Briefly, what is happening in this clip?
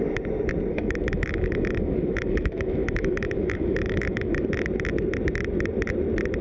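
Road bicycle racing at speed, heard from a camera on the bike.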